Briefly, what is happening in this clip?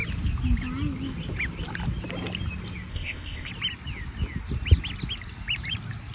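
A group of ducklings peeping, with many short, high chirps in quick succession throughout.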